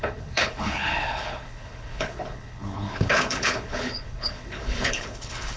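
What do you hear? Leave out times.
Scattered clicks, knocks and rubbing from hands forcing a new drive belt onto a snowblower's pulley.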